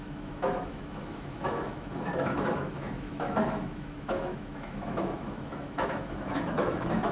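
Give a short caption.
Ping pong balls clicking and clattering as they drop and roll along the metal tracks of a Meccano ball-lift machine. The knocks come irregularly, often several in quick succession, over the steady low hum of the mechanism driving the Archimedes screw.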